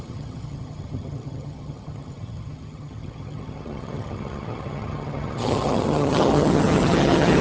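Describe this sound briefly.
Ocean surf.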